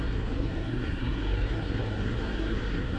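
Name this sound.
motorcycle engine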